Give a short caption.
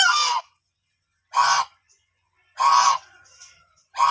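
White domestic geese honking.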